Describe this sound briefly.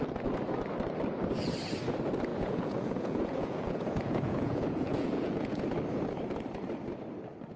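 Dense, continuous crackle and popping of many fireworks and firecrackers going off at once, the New Year's Eve barrage.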